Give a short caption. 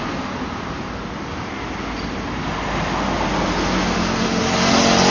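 A road vehicle passing on the street.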